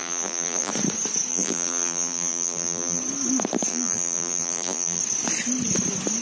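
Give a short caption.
Insects chirring in one steady, high, unbroken tone. A few sharp clicks and footsteps break in now and then.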